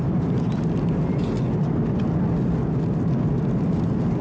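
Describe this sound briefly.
Steady airliner cabin noise of an Airbus A330-200 in cruise, a deep, even rumble.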